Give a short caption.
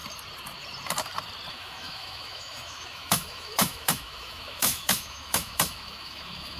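Split bamboo strips clicking and knocking against bamboo stakes as a fence is woven by hand: irregular sharp clicks.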